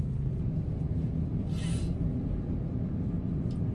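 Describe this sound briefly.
A car being driven: a steady low engine and road rumble.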